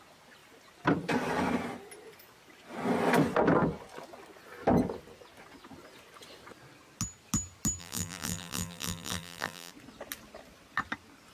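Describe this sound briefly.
A corrugated metal roofing sheet being handled, two noisy rattling scrapes and a knock.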